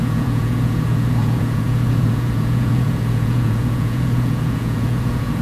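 A steady low hum with faint hiss underneath, the quiet background drone of a tense scene in a short horror film.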